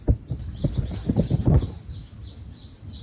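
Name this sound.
bird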